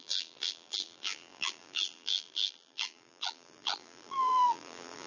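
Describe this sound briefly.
Baby macaque crying.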